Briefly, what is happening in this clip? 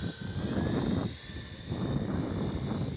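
Engines of a radio-controlled scale model Junkers Ju 52 in flight: a steady, high-pitched drone whose pitch drifts slowly.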